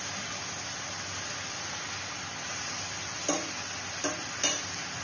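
Raw chicken pieces frying in hot oil in a pot, a steady sizzling hiss. About three and a half seconds in, a metal ladle starts stirring them, knocking and scraping against the pot three times.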